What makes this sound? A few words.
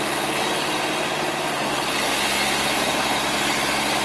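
skid steer engine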